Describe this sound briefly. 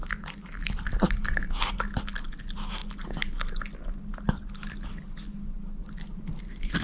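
A chihuahua chewing and crunching on a piece of cooked chicken, a long run of irregular wet crunches and clicks. A low steady hum sits underneath.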